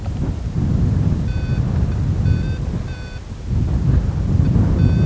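Wind buffeting the microphone, with four short high beeps from a paragliding variometer.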